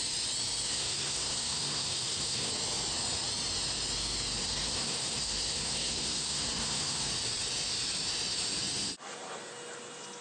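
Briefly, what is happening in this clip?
Aerosol spray-paint can spraying a first coat of paint.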